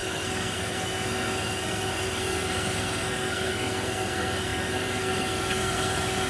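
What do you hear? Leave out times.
Fieldpiece vacuum pump running steadily, a constant mechanical drone with a few steady whining tones, as it evacuates the refrigerator's refrigerant circuit down to around 500 microns.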